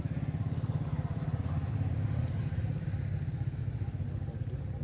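An engine running steadily off-camera, a low rumble with a rapid even pulse.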